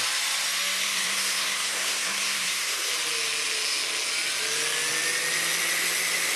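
Angle grinder running flat out, a pipe sleeve on its spindle pressed against a bicycle tyre and driving the wheel: a steady motor whine with a hiss of rubber on metal, wavering slightly in pitch. The reduction is not enough, so the wheel spins far too fast, around 100 km/h.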